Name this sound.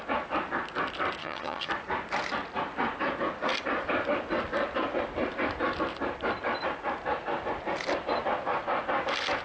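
steam locomotive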